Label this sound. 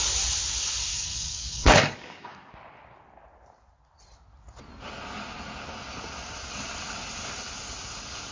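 firecracker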